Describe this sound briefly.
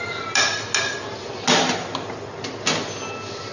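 Metal spatula scraping and knocking against a metal wok as stir-fried water spinach is scooped out into a bowl, in irregular scrapes and clanks.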